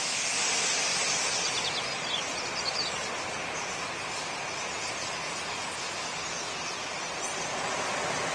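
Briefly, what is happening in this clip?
A huge flock of common starlings gathering to roost in trees, thousands of birds chattering and whistling at once in a dense, continuous wall of calls.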